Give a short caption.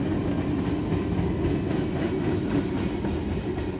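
Freight train cars rolling past, a steady noise of steel wheels running on the rails.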